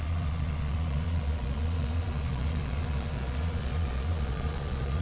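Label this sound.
car engine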